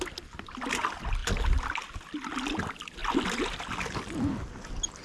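A small metal spinner fishing lure being swished and rinsed in water by hand, sloshing and splashing in two bursts.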